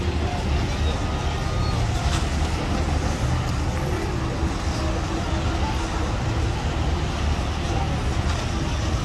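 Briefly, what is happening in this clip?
Steady low rumble of a boat's engine running while under way.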